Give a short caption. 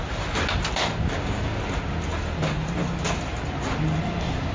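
Short, scattered clicks and knocks of laser printer parts being handled and set down on a steel table.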